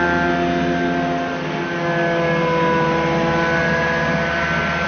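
Prochem Performer truck-mount carpet-cleaning machine running on its Nissan engine: a steady mechanical drone with several whining tones, which shift slightly in pitch about two seconds in.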